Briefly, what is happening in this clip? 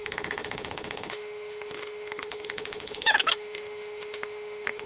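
Large chopper knife chopping alligator juniper to split it.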